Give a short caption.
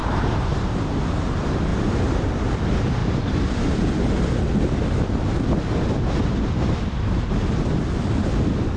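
Steady low wind rumble on a car-mounted microphone together with the car's road noise while driving.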